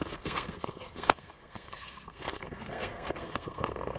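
Handling noise from a handheld camera being moved and repositioned: rustling with scattered small knocks and clicks, one sharper click about a second in.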